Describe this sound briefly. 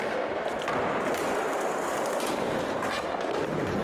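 Skateboard wheels rolling hard on concrete, broken by the clacks and slaps of the board popping and landing, loud and close on the microphone. The character shifts abruptly a few times.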